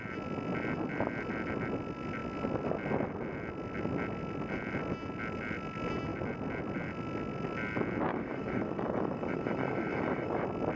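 Wind buffeting the microphone in an uneven rush, with a thin steady high tone and flickering higher tones running underneath.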